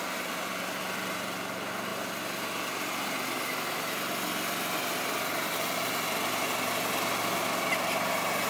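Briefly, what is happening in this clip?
Small petrol engine of a walk-behind lawn machine running at a steady speed while it tows a cart across the grass.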